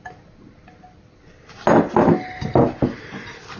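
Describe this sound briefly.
A spatula knocking and scraping against a glass mixing bowl while stirring a thick cottage-cheese mixture.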